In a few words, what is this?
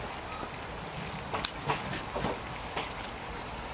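rooster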